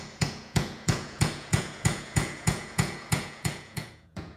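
A small hammer driving little nails into pine wooden blocks: a steady run of sharp taps, about three a second, with a brief pause near the end.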